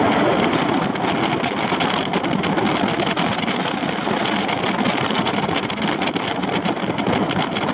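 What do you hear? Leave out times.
A vehicle driving on a gravel road.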